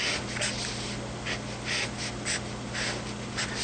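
Marker pen drawing lines on paper: a string of short, irregular scratching strokes, about two a second, over a low steady hum.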